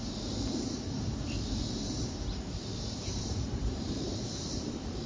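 Insects calling in a chorus, a high buzz that swells and fades about once a second, over a steady low rumble.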